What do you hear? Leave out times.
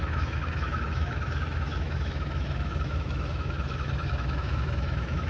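An engine revs up.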